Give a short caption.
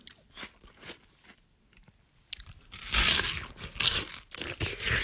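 A person biting into and chewing watermelon: wet, crunchy bites.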